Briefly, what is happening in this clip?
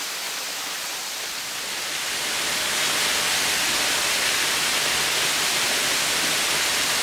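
Waterfall in full flow, its falling water making a steady rushing hiss.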